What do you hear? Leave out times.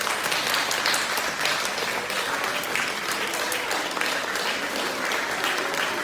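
Audience applauding in a hall, breaking out all at once and keeping up steadily.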